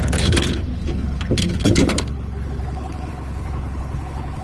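A boat motor running with a steady low hum, while gear clatters with a quick run of knocks and rattles in the boat for the first couple of seconds, then only the hum is left.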